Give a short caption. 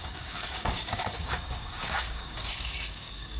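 Handling noise from a cardboard box and a knife in a nylon sheath: irregular rustles, scrapes and light clicks.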